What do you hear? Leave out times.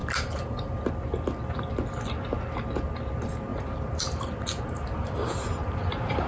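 A person chewing a mouthful of steamed cauliflower and collard greens close to the microphone: soft, irregular mouth clicks and crunches.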